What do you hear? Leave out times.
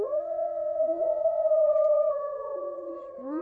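A chorus of canid howls: several long calls overlap, each holding a pitch or gliding slowly up and down.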